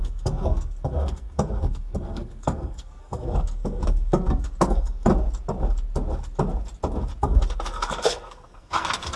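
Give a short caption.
Hands working sheets of foil-faced Dynamat sound deadener onto a car's sheet-metal floor pan: dense crackling, rustling and knocking as the sheets are pressed and smoothed down.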